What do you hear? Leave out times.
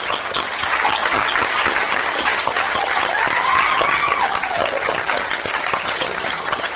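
Audience applauding steadily, with a few voices calling out over the clapping now and then.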